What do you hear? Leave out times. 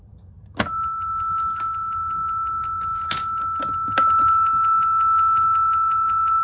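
Fisher-Price Linkimals turtle toy in its test mode.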